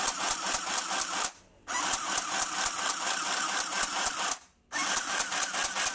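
YFSM 306 mini electric sewing machine stitching through denim, its needle running in a rapid, even clatter. It runs in three bursts, stopping briefly twice.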